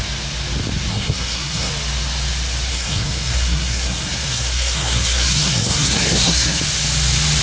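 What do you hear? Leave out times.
Avro Lancaster's four Rolls-Royce Merlin V12 piston engines at takeoff power through the takeoff roll.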